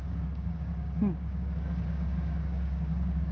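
Excavator's diesel engine running with a steady low drone.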